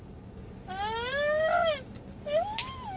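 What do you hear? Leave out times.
A toddler whining wordlessly in high-pitched, drawn-out whimpers.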